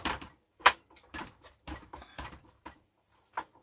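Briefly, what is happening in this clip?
Handling noise from hands working on a CRT television chassis and its wiring.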